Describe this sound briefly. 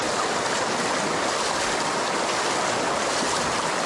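Shallow river rushing over stones, a steady wash of water close to the microphone.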